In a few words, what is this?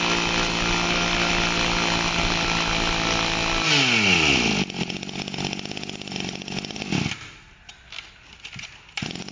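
brush cutter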